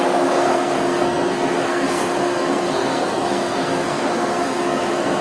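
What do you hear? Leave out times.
A JR 115 series electric train standing at a platform, its onboard equipment humming steadily.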